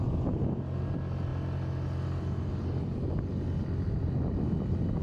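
Motor scooter engine running while riding, with wind rumbling on the microphone. The steady engine hum gives way to the wind rumble about a second in.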